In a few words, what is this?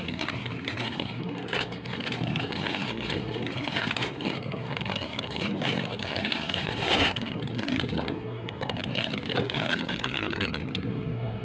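plastic packaging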